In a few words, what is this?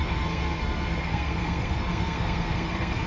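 fire engine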